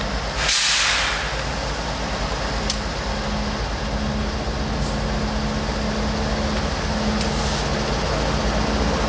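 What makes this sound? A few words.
train locomotive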